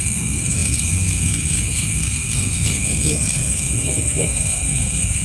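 Steady chorus of crickets and other night insects, with faint voices in the background.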